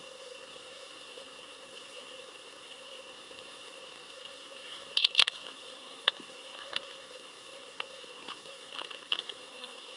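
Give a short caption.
Underwater sound picked up through a camera's waterproof housing as it spins on a fishing line: a steady hum and hiss with irregular sharp clicks and ticks.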